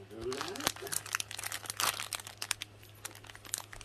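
Clear plastic sticker bag crinkling and crackling in irregular bursts as it is handled.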